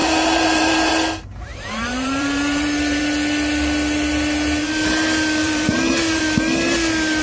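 Windek RCP-D23A 12 V handheld car vacuum's motor running with a steady whine. It cuts off about a second in, spins back up half a second later and runs on, its pitch wavering slightly in the second half, with three short sharp ticks.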